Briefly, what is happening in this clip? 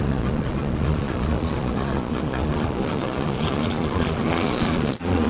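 RG-31 mine-protected armoured truck driving, its engine droning steadily under loud road and cabin noise.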